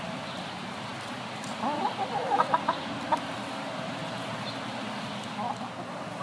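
Hens clucking: a quick run of short clucks about two seconds in, one more just after, and another call near the end.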